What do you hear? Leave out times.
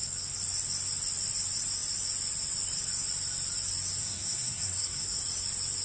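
Steady high-pitched drone of insects.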